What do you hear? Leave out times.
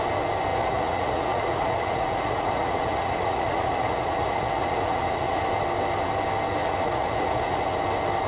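Hoover A8506 Electron Energy Control 1100 washer-dryer running through a cotton rinse: a steady machine hum and hiss with fixed tones and no drum rhythm, the level unchanging throughout.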